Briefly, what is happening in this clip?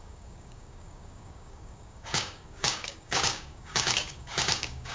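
Airsoft gun firing single shots at close range, each pellet smacking into painted foam armor plates.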